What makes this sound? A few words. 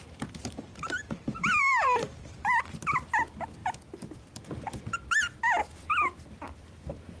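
puppy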